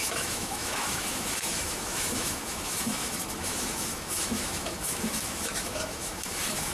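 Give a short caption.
Light metallic clicks and soft rubbing as a three-jaw chuck is screwed by hand onto the oiled spindle thread of a Myford ML7 lathe; a handful of sharp ticks come at irregular intervals, with quiet scraping between them.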